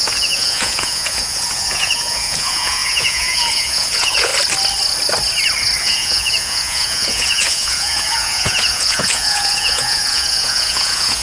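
Insects droning steadily at a high pitch, with short chirps repeating every second or so above it. Scattered soft knocks and splashes come from water being dipped and poured over a motorcycle.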